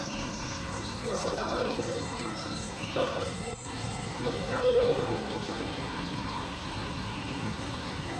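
Small songbirds chirping and trilling, with several lower, drawn-out calls mixed in; the loudest of these comes about four and a half seconds in.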